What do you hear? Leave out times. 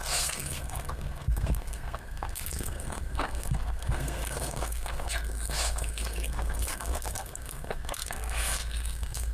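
Close-up eating sounds of a person biting into and chewing saucy chicken pieces by hand: a steady run of small mouth clicks and smacks, over a low steady hum.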